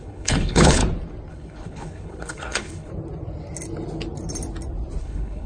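A timber door knocked shut with two loud knocks about half a second in. Then a key works in the door's lock with a sharp click, and the bunch of keys hanging from it jingles.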